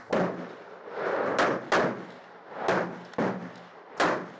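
Rifle shots on a shooting range firing line: six sharp, loud reports at irregular intervals, each with a short echo, as several shooters fire.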